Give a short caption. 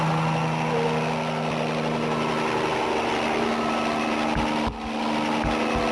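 Helicopter running: a steady engine and rotor noise with a low hum.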